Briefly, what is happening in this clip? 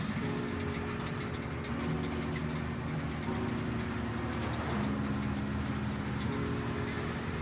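Truck engine and road noise heard from inside the cab while driving along a highway.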